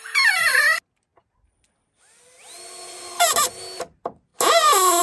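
Power drill running in three bursts. The first is short and winds down in pitch. The second, about two seconds in, spins up and holds steady. The longest, from about halfway, dips in pitch and recovers.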